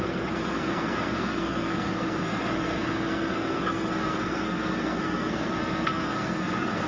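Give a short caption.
JCB backhoe loader's diesel engine running steadily under load, heard from inside the cab, with a steady high whine on top. The engine note rises slightly a few times as the backhoe digs and loads soil.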